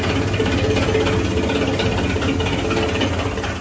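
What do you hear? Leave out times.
Single-shaft shredder running with a steady motor hum under a dense crackling rattle of aluminium can pull-tabs being cut and falling through the screen.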